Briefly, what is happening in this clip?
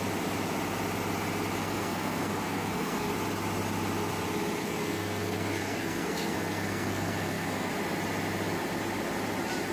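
Engine of a yellow railway track-laying machine, loaded with concrete sleepers, running steadily with a constant low hum.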